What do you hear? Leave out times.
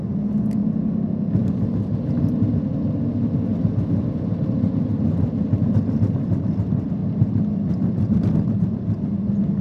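Car engine running under steady driving with tyre and road noise, heard from inside the car.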